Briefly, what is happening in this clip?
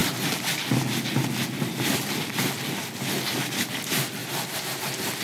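Felt whiteboard duster rubbing across a whiteboard in quick repeated strokes, wiping off marker writing.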